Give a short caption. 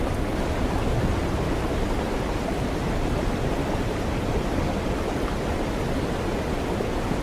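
Waterfall and stream water rushing steadily, an even hiss with no single sounds standing out.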